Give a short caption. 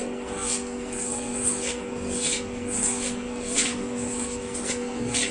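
Fingers rubbing and mixing dry flour with a little oil in a steel bowl.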